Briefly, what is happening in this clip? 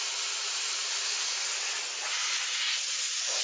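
Monster steam cleaner jetting steam in a steady, continuous hiss as it is worked over bathroom floor tile and a plastic dog potty tray.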